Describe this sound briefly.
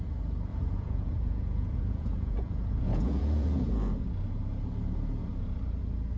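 Honda K20A2 2.0-litre inline-four idling steadily, heard from inside the car's cabin.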